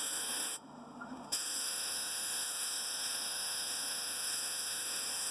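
Aerosol spray-paint can spraying with a steady hiss. It stops for under a second about half a second in, then sprays on without a break.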